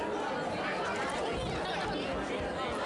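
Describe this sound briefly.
Crowd chatter: many people talking at once, a steady babble of overlapping voices in a large hall.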